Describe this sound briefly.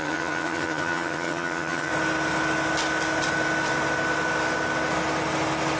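A machine running steadily: a constant hum with a steady whine held at a fixed pitch, and a few faint clicks.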